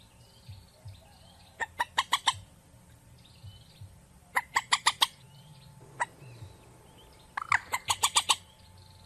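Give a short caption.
Common moorhen calling.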